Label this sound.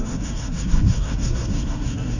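rubbing cloth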